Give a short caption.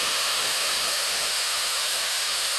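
Fresh drumstick leaves sizzling in hot oil in a clay pot.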